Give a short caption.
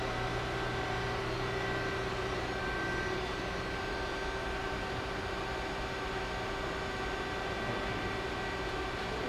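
Steady hum with a few held tones from a Hoston CNC press brake's 14.75 hp hydraulic pump running at idle.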